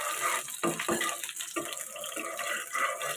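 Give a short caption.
Garlic cloves and dried red chillies sizzling in hot oil in a nonstick frying pan, with a steady hiss and scattered knocks and scrapes from the spatula as they are stirred.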